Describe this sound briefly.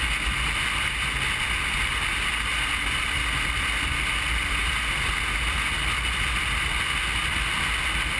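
Motorcycle riding at road speed: wind rushing over the microphone of a bike-mounted camera, with the engine running steadily underneath.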